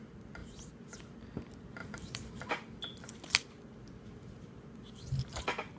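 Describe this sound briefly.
Irregular clicks and light knocks of a metal cleaning rod with a cloth patch being worked through a revolver's cylinder chambers, over a faint low steady hum.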